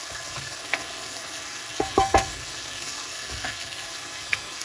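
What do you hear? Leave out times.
Kidney beans in masala sizzling in a metal pan, with a metal spoon stirring and clinking against the pan.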